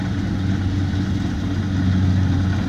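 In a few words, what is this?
combine harvester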